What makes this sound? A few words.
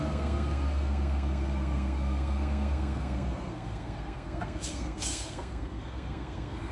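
truck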